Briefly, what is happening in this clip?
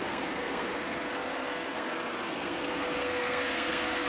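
Electric seed cleaning machine running under power.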